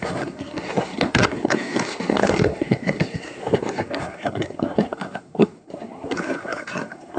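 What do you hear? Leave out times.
Cardboard shipping box being opened by hand: packing tape tearing, flaps scraping, and cardboard and plastic packing crinkling, in irregular bursts with short pauses between.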